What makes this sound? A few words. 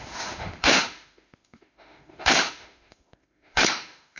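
gunshot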